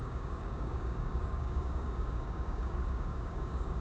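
Steady low drone of a ship's engine-room machinery, even and unbroken.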